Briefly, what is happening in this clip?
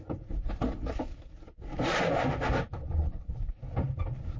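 Thin sheet steel being worked in a sheet metal brake.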